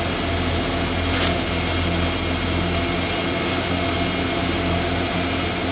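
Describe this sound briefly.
Steady low hum of a vehicle engine idling, heard from inside the cab.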